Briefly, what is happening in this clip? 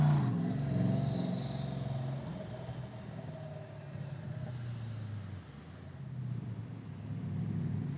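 Gumpert Apollo S's 4.2-litre twin-turbo V8 revving and accelerating hard in several runs.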